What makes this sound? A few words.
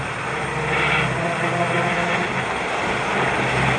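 ambulance van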